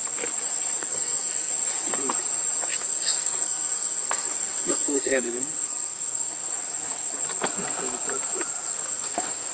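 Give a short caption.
Insects chirring in one steady, unbroken high-pitched drone.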